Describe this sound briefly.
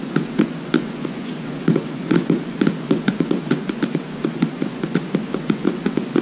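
Long natural fingernails tapping.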